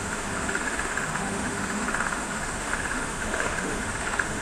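Steady background noise: an even hiss with a faint low hum, unchanging throughout.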